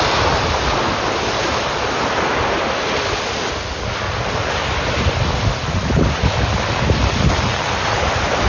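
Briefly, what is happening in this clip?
Small surf breaking and washing up a sandy beach, with wind buffeting the microphone in uneven gusts.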